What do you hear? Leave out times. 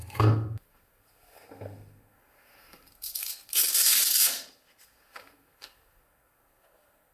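Scattered rustles, rubs and knocks from handling paper and workpieces.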